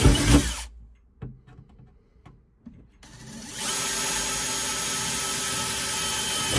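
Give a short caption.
Cordless DeWalt drill drilling holes with a twist bit.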